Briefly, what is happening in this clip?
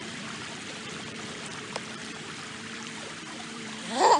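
Shallow creek water trickling and running over rocks. Early on there are scattered splashing steps through the water.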